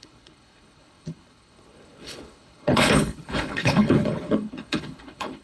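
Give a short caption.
Hot glue gun and hand tools being handled on a wooden workbench.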